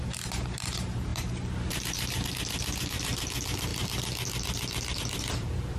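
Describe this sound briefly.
Clockwork of a small wind-up hopping bunny toy: a string of short, irregular rasps.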